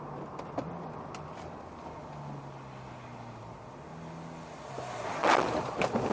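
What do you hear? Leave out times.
Car engine and road noise inside a moving car, the engine note rising and falling.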